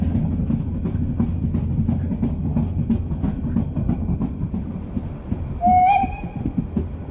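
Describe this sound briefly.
Narrow-gauge steam train of the Molli line running, heard from a carriage window: low rumble with the wheels clicking over the rail joints.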